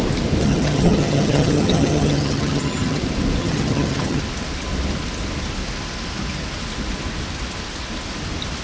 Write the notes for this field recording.
Nobody will EVER top Michael Oster's "Suburban Thunder" for the absolute best recording of a thunderstorm: Nevertheless, when a front blew through this morning, it announced itself with a clap of thunder so massive that it shook my house to its foundations and scared the shit out of me. I knew I HAD to try to get a piece of it. It's not in any danger of unseating Oster, but there were some nice rolling tumblers up high in the atmosphere, and on a big stereo the subsonic content is palpable. Major elements: * Birds, * Thunder, * Rain hitting the dry gutters, * 55-in. Corinthian Bells wind chimes, * A distant dog, * Distant leaf blowers, * Aircraft, * Cars and a truck, Here's an interesting thing. Another Radio Aporee user, "Cathartech" (AJ Lindner), caught the very same thunderstorm as me: He says he started his recording at 7:50 a.m., while mine started at 8:45 a.m., some fifty-five minutes later.